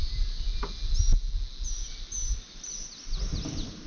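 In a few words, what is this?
wind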